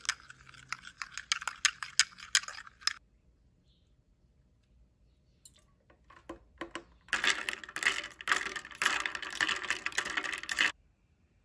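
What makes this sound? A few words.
coffee machine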